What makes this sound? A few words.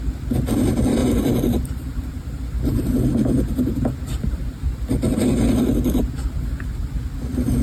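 dip pen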